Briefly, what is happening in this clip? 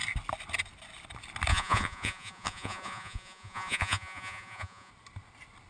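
Irregular muffled knocks, bumps and rustling as a pit bike is handled and moved out of a van.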